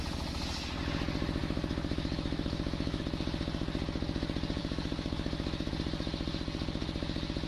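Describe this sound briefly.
Engine-driven table circular saw ripping coconut wood.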